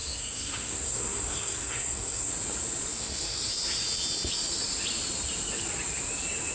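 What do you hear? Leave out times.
Steady high-pitched drone of insects.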